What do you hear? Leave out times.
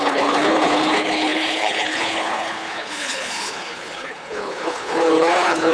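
Rally cars at speed on a gravel stage, one after another, engines revving high and dropping through gear changes.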